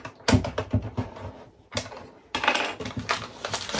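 Hard plastic clicking and rattling as a small plastic key is worked in a Monster High Skulltimate Secrets toy locker's top door and the door is opened. A few clicks come about half a second in and again near two seconds, a busier run of clicks follows from about two and a half seconds, and a sharp knock, the loudest sound, comes just before the end.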